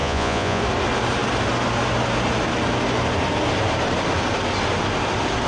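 Steady low hum with an even hiss, the running noise of a kitchen oven on its self-cleaning cycle.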